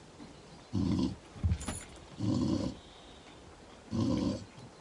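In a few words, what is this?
dog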